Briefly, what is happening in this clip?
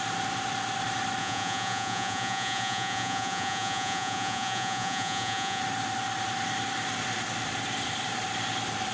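Yuan Tong CNC laser cutting machine running steadily while it cuts a sheet: a constant machine hum and hiss with a steady high whine.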